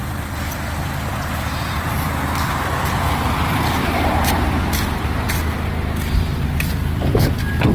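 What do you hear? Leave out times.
2010 Acura TSX engine idling steadily, a low hum.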